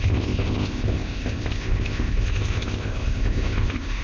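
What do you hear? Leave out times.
Santa Cruz Hightower LT mountain bike riding downhill on a dirt trail: knobby tyres rolling over dirt and loose rock, with a steady rush of wind on the microphone.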